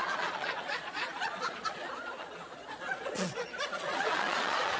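Studio audience laughing, the laughter growing louder and fuller about four seconds in.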